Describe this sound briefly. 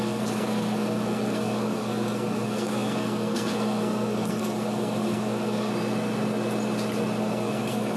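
Cooked lobster being picked apart by hand: faint clicks and soft wet handling of shell and meat.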